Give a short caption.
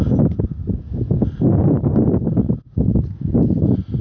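Gusty wind buffeting the phone's microphone.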